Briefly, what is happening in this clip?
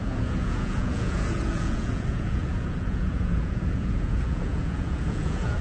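Steady low rumble of city traffic and engines.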